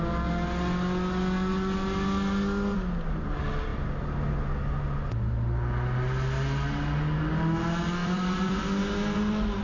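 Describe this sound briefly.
Toyota AE86's twin-cam four-cylinder through a SACLAM exhaust, heard from inside the cabin in a tunnel. It is being driven hard through the gears, with a high exhaust note that climbs in pitch on each pull and drops at each of several gear changes.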